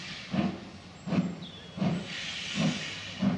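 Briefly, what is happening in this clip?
Steam locomotive.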